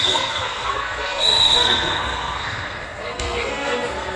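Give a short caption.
A handball striking the sports-hall floor.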